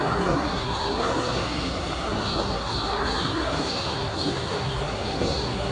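Indistinct chatter of a crowd of zoo visitors, no single voice standing out, with a short high chirp repeating about twice a second.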